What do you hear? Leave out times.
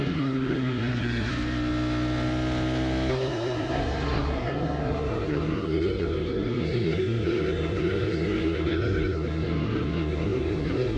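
Motorcycle engine heard from onboard while riding.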